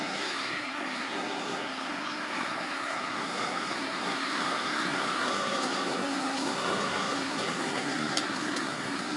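Kolb FireStar ultralight's pusher engine and propeller running steadily as the plane rolls on grass, growing a little louder as it comes close, then falling in pitch about seven seconds in.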